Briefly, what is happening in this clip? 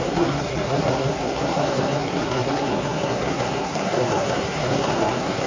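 Ship's port main engine, a large inline marine diesel, running on a test run.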